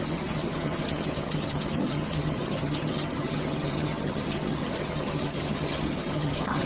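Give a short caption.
Steady low sizzle of a bread slice toasting in ghee in a nonstick pan over a low gas flame.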